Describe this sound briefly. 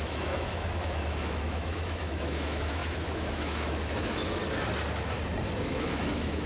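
Freight train tank cars rolling steadily past at close range. The low rumble of the wheels runs throughout, with irregular clacks as the wheels cross rail joints.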